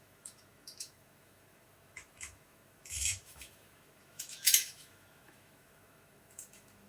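Small parts of a Tokyo Marui MK23 airsoft pistol being handled as its large barrel screw is set in place: scattered light clicks and two short scrapes, the louder one about four and a half seconds in.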